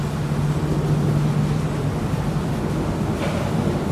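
A steady low rumble with a constant low hum.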